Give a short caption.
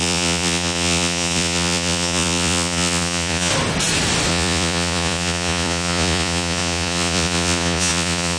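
Trumpf laser cutting machine cutting 2 mm aluminium sheet: a loud, steady rushing hiss.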